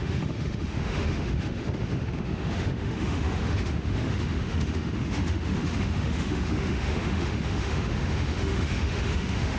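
Freight train of covered hopper cars rolling past close by: a steady, loud rumble of steel wheels on rail, with faint repeated clicks from the wheels passing rail joints.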